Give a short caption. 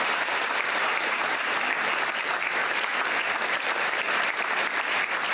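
Large audience applauding, a dense, steady clapping with no let-up.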